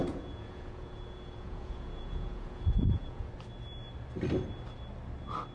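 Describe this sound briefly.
Framing lumber being handled and set into place on a wooden stair: irregular wooden knocks, thunks and scraping.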